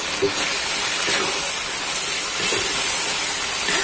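Baby corn and beef meatball stir-fry sizzling steadily in a wok, with a spatula stirring it and scraping the pan about every second and a half.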